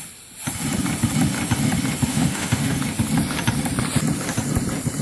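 Twin-cylinder scale model of an 1895 reversible steel mill steam engine running steadily, a fast, even mechanical clatter of its valve gear and crank motion with exhaust chuffs, briefly dropping out just under half a second in.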